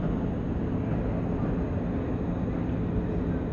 Bahnhofpl., Bern, Schweiz - Bern, Bahnhof, Gleis 6
Waiting for a train on the moderately crowded platform No 6.